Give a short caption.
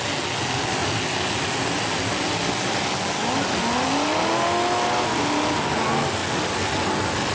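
Several demolition derby car engines running and revving together in a constant loud din, their pitch rising and falling again and again.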